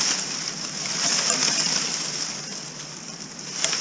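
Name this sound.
leaves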